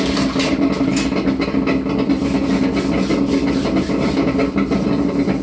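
Drip coffee maker running mid-brew: a steady low hum, with a few short clicks in the first second.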